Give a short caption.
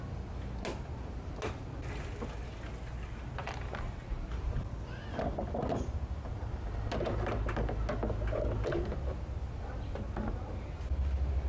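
Plastic push-pin clips clicking as they are pried out of a Toyota's plastic radiator support cover.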